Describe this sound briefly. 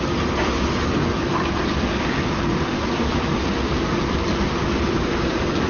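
Commercial conveyor dish machine running, a steady rush of spraying water with a steady hum under it. A few sharp knocks stand out over the wash noise.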